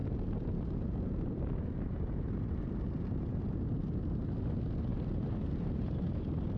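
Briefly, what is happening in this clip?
Motorbike on the move: steady wind rushing over the microphone, with the engine running underneath.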